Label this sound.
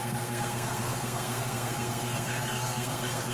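machine hum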